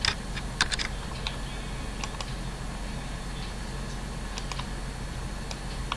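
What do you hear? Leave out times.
Scattered clicks of computer keyboard keys and a mouse.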